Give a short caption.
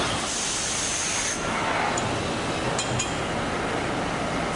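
Kitamura Mycenter horizontal machining center running, with a steady hiss of coolant and machine noise. Two louder bursts of hissing break in.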